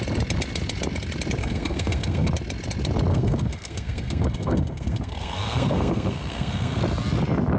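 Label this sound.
chainsaw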